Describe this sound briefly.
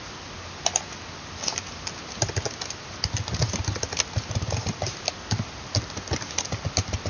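Typing on a computer keyboard: irregular runs of keystrokes with pauses between them, faint against a quiet room.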